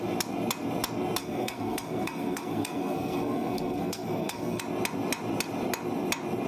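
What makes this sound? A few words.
hammer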